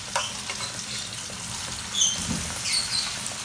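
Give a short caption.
Diced carrots and green capsicum frying in hot oil in a frying pan: a steady sizzle.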